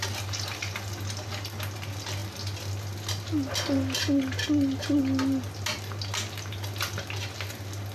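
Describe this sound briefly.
An egg frying in hot oil in a wok, sizzling steadily.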